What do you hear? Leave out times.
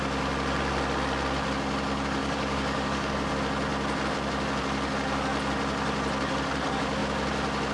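Diesel engine of a 6x6 Mercedes-Benz trial truck working under load as the truck crawls up a rock step.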